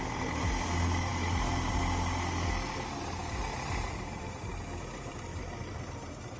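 Boat's outboard motor running steadily with its cover off, a loud rattling engine noise close by; it eases off a little about four seconds in.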